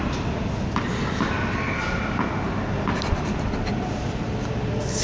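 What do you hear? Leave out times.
A tennis ball bouncing on a court, a series of short, sharp taps at uneven intervals, as the server bounces it before serving.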